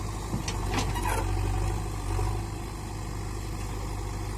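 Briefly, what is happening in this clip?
JCB 3DX backhoe loader's diesel engine running steadily while the machine moves, its note swelling and easing.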